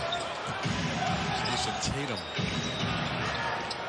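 A basketball being dribbled on a hardwood arena court, with the hall's crowd noise behind it and a TV commentator's voice over the top.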